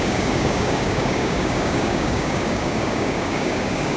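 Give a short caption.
Steady rush of ocean surf, with wind buffeting the microphone.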